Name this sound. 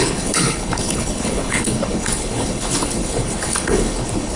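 spoon and plate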